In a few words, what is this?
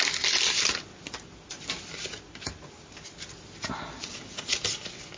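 trading cards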